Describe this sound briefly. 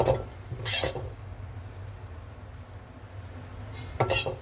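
Metal spatula scraping and clinking against a metal wok and plate while scooping food out of the pan.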